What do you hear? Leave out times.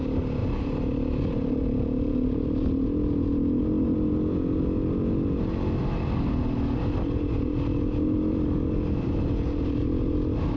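Vehicle engine running steadily at a constant speed, its pitch drifting gently up and down.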